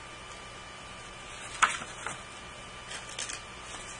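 Pen tapping and scratching on paper during handwriting: a sharp tap a little under two seconds in, a softer one shortly after, and a few faint strokes later, over a steady electrical hum.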